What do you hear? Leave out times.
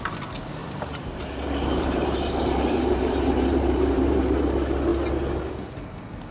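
A motor engine running past.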